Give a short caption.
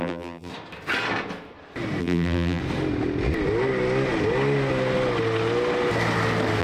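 Snowmobile engine running and revving, its pitch rising and falling. It comes in several separate stretches with short breaks between them.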